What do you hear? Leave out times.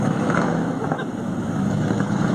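Pickup truck engine running steadily, its level swelling and easing a little at times.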